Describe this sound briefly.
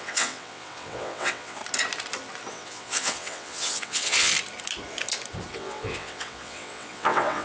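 Screw being fitted and driven with a screwdriver into the metal expansion-slot bracket that holds a graphics card in a PC case.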